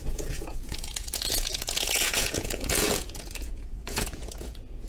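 Foil wrapper of a 2019 Panini Donruss Optic baseball card pack crinkling as it is handled and torn open, loudest near the middle.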